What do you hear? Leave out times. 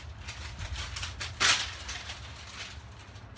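Handling noises and footsteps as a paper or cardboard target is carried and set in place.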